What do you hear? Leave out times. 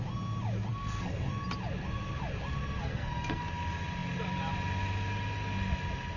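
Fire engine sirens heard from inside the cab over the diesel engine and road noise. A slowly falling wail comes first.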